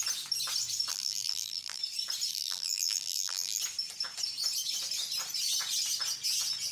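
Many caged lovebirds chirping and trilling together in a dense, unbroken, high-pitched chatter.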